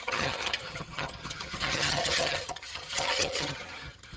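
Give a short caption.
Footsteps crunching in fresh snow, with irregular knocks and rustles.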